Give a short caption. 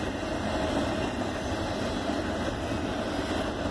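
Norfolk Southern intermodal freight train rolling past, its container-laden cars making a steady noise of wheels on the rails.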